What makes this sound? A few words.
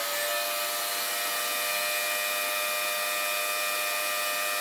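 electric planer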